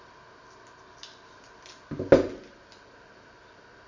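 Hands handling and unwrapping a foil-wrapped block on a wooden worktop: a few faint clicks, then a short cluster of knocks and rustling about two seconds in.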